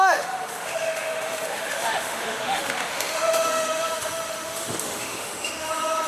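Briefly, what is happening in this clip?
Table tennis balls clicking off bats and tables in an irregular run of short, sharp hits from several tables in play. Voices and calls of players sound in the background.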